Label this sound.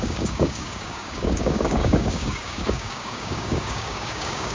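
rainstorm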